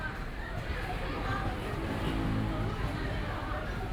Play sound, Zoom H4n+ Soundman OKM II